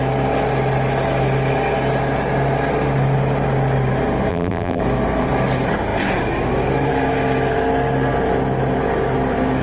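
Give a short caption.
Dixie Chopper zero-turn mower's engine running steadily with an even throb.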